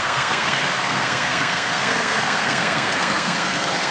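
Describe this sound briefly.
Several model trains running round a layout: a steady whirring, rattling noise of motors and wheels on track.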